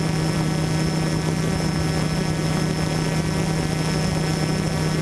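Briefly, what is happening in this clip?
DJI Phantom quadcopter hovering, its motors and propellers making a steady, unchanging hum with a hiss over it, heard from a camera mounted on the drone itself.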